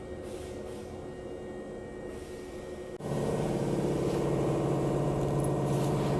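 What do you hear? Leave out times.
Former Hankyu electric train at a station stop.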